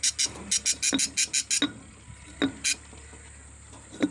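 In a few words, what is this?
budgerigar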